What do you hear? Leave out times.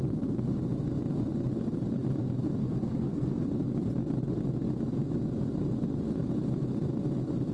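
Lockheed L-1011 TriStar cabin noise heard from a window seat over the wing: the Rolls-Royce RB211 turbofans and rushing air, loud and steady through the climb after takeoff.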